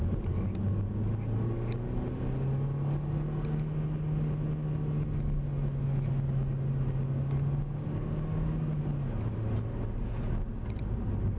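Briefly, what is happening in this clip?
Car engine and tyre noise on asphalt, heard from inside the car while driving.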